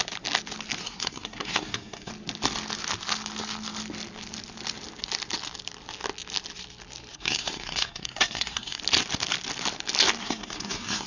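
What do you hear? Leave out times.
Foil wrapper of a Topps Chrome baseball card pack being torn open and peeled back by hand, crinkling in irregular crackles.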